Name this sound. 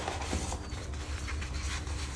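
plastic wrap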